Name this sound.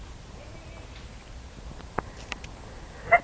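vocal call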